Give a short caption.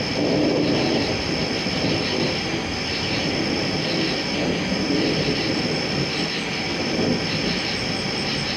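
Night insects trilling steadily in a continuous high-pitched chorus with brief breaks.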